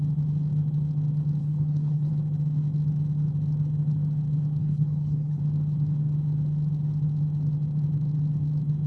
Soundscapes > Other
A recording of an air conditioning unit from outside, Close up.
air, conditioning, hum, machine, mechanical, noise, outdoor